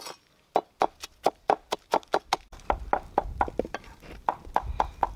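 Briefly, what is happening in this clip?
Knife chopping on a wooden chopping board.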